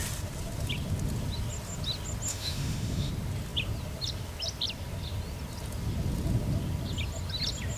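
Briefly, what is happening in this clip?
Chestnut-eared bunting singing.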